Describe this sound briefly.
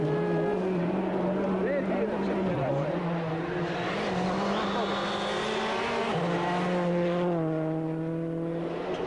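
Peugeot 206 World Rally Car engines at full throttle on gravel stages, the note stepping in pitch through gear changes.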